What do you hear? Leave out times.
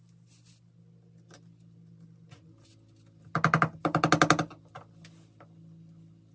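Blue painter's tape being pulled off the roll in three short rasping rips.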